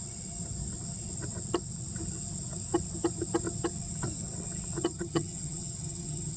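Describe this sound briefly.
Outdoor ambience.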